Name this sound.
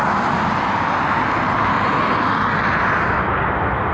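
jet aircraft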